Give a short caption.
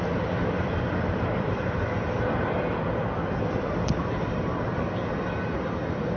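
Steady low rumble of outdoor vehicle traffic.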